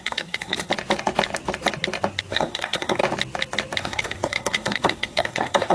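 Rapid typing: a steady run of quick key clicks, several a second.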